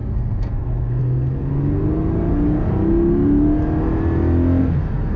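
Porsche 718 Cayman engine accelerating, its pitch climbing steadily for about three seconds, then dropping back as the gearbox shifts up near the end.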